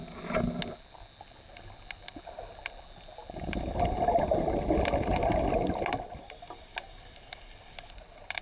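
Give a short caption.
Underwater sound on a scuba dive.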